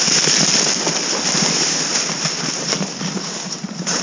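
Dry reeds and prairie grass rustling and crackling as they brush against bodies and clothing, with footsteps crunching through snow. Loudest about half a second in, then fading.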